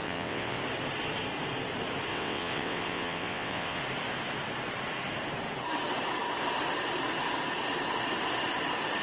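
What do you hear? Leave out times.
A steel bar induction heating line runs with steady industrial noise, a constant rushing sound with a few thin, steady high tones on top.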